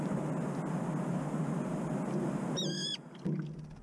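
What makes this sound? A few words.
bird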